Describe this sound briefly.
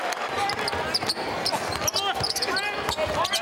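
Live basketball game sound: a basketball dribbled and bouncing on a hardwood court, with short squeaks from sneakers and a crowd's voices and shouts.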